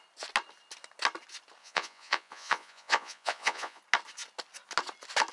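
A basketball being dribbled on concrete: a quick, uneven run of bounces, about two to three a second, as the player works the ball through practice moves.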